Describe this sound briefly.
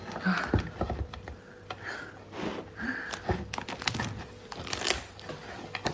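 Shell of a whole cooked lobster being cracked and torn apart by hand: a quieter start.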